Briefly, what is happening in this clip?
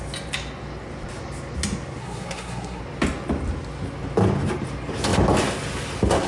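Plastic knocks and clatter as a refrigerator's interior back panel, which covers the evaporator coils, is worked loose and pulled out. The knocks are scattered and irregular.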